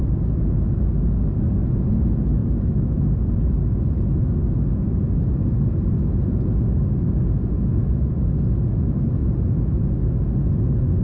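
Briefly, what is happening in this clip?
Steady cabin noise of an Airbus A220-300 on approach with flaps extended, heard from a window seat over the wing: a deep, even rush of airflow and Pratt & Whitney PW1500G geared-turbofan engines, with a faint steady high tone above it.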